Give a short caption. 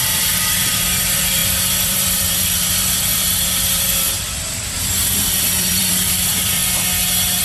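A hand-held sponge rubbed back and forth over glazed ceramic wall tiles, wiping grout off the tile faces.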